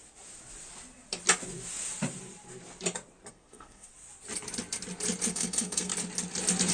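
Industrial flatbed sewing machine stitching a hem through thin cloth: a couple of short bursts, then a steady run of rapid needle strokes with a motor hum from about four seconds in, the loudest part.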